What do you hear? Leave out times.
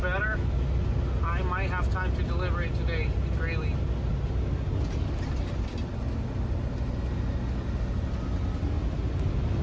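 Steady low drone of a semi truck's engine and road noise heard inside the cab while driving, with a voice heard faintly in places over it.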